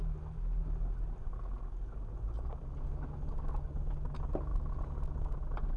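An off-road vehicle's engine running at low speed on a rough, muddy dirt trail, heard from inside the cab: a steady low drone with scattered knocks and rattles from the bumps.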